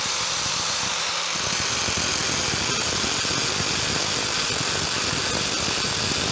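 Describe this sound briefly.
Angle grinder running steadily, its disc grinding the edge of a stainless steel blade with a continuous grinding noise and a faint high whine.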